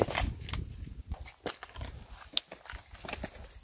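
Footsteps on loose rock and gravel: irregular steps and small stones clicking underfoot.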